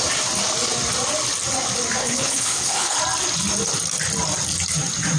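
Coconut milk poured in a thin stream from a stainless steel bowl into a stainless stockpot, a faint trickling splash. A few light clicks come near the end.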